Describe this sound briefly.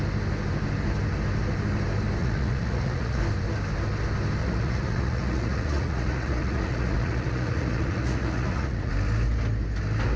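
Zetor 6711 tractor's four-cylinder diesel engine running steadily while driving, heard from inside the cab.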